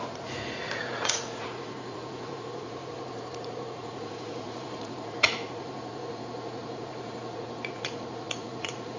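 Small wooden box being handled in the hands, with a brushing sweep near the start, one sharp click about five and a half seconds in and a few light ticks near the end. A steady hum runs underneath.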